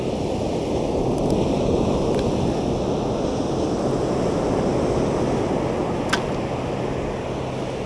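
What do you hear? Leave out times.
Ocean surf washing up the beach, with wind on the microphone.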